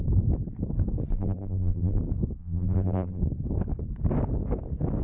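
Strong wind buffeting the microphone: a loud, uneven rumble that gusts on and off.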